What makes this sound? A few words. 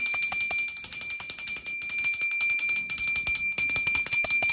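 hand bell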